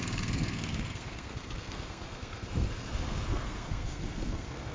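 Motorcycle in neutral with its engine idling as it rolls slowly backward down the slope, a low steady rumble.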